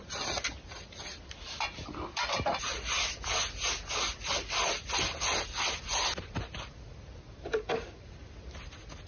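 Paintbrush strokes spreading tar oil over old wooden log walls: a quick, even scrubbing rhythm of about three strokes a second. The brushing stops about six and a half seconds in, leaving only a couple of faint knocks.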